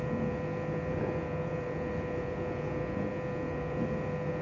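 Steady electrical hum made of several constant tones, one low and others higher, with nothing else standing out.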